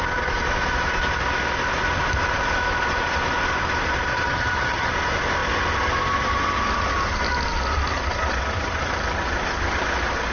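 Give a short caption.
A steady, high insect buzz runs throughout.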